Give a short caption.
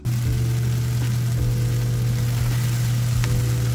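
Diced potatoes, onions and meat sizzling in oil in a frying pan as they are stirred with a wooden spatula, over a low steady hum.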